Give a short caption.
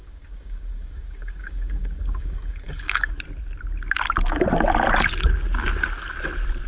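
Windsurf board planing over sea chop: water rushing and splashing against the hull, with wind buffeting the microphone as a steady low rumble.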